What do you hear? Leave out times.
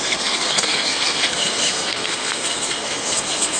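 Outdoor natural ambience: many short bird chirps and calls over a steady background hiss.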